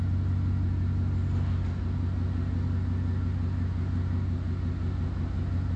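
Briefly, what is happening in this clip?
Lifted Chevrolet truck's engine running with a steady low rumble as it is driven out of the shop.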